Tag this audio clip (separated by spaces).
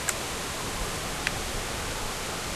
stone quarry waterfall near rocks falling smash